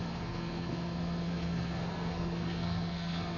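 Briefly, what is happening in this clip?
Small automatic soymilk-making machine running.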